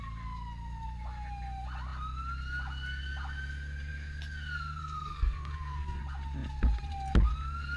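An emergency siren wails in long slow sweeps, each falling in pitch over a couple of seconds and then climbing back up. It is heard from inside a car over a steady engine and road rumble, with a few loud thumps near the end.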